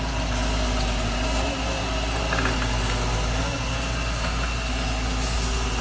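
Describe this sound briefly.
Hydraulic excavator's diesel engine running steadily.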